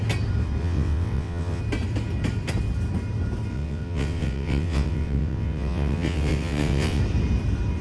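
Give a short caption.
Covered hopper cars of a grain freight train rolling past close by: steel wheels clicking over rail joints in an irregular clickety-clack over a steady rumble, with a faint steady high tone running underneath.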